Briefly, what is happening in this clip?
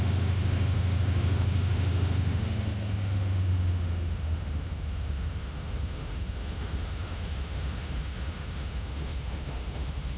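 Floatplane's piston engine running steadily with a low drone, heard from inside the cabin.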